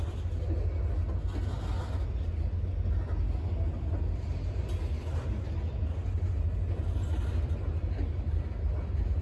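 Freight train's covered hopper cars rolling past, a steady rumble of steel wheels on the rails.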